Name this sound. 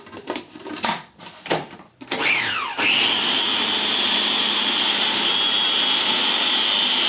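food processor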